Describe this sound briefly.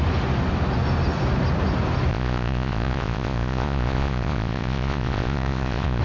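Diesel-electric locomotive G527, a G class with an EMD two-stroke V16 diesel, approaching with a steady low engine drone that grows louder as it nears.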